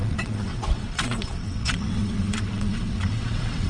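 A car running while driving slowly, heard from inside the cabin: a steady low engine hum, with irregular sharp clicks and jingling rattles over it, most of them in the first two seconds.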